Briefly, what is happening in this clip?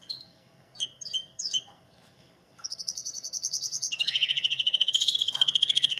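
Caged hybrid canary singing: scattered short chirps and whistled notes.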